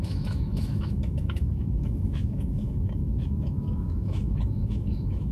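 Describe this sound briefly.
A person biting into and chewing a slice of pizza topped with capsicum, onion and corn: moist chewing with many small crunchy clicks. A steady low rumble runs underneath.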